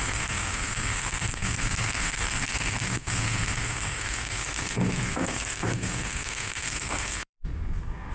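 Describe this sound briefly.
Aloo tikkis shallow-frying in oil on a tawa over a low gas flame: a steady sizzle with frequent crackling pops.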